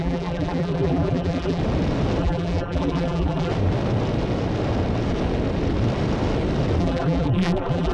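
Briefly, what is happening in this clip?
Wind rushing over the microphone of a drone's onboard camera in flight.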